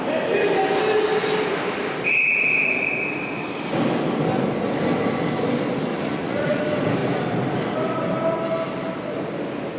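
A referee's whistle blown once, a steady shrill tone lasting about a second and a half, starting about two seconds in. Around it, spectators shout and call out over the echoing din of the ice arena.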